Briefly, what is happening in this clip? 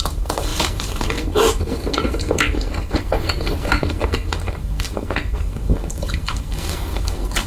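Close-miked biting and chewing of a cream-filled blueberry-jam waffle.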